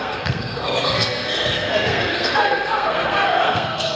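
A basketball being dribbled on a hardwood gym floor, a series of low thuds, with faint voices echoing in the large gym.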